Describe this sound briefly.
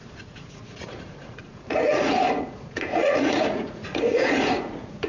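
Hand file drawn across the outer edge of a steel tube held in a lathe's four-jaw chuck, taking off a burr.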